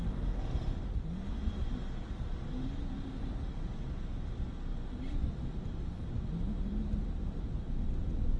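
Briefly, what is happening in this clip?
Road and traffic noise heard from inside a moving car: a steady low rumble of engines and tyres.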